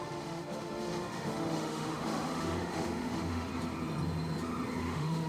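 Fishing vessel's engine and deck machinery running steadily, a low hum that swells and eases every second or so, over the rush of sea spray along the hull.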